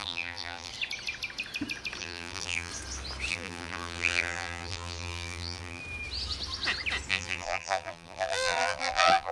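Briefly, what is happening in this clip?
A chorus of bird calls from a yard of mixed poultry and pigeons.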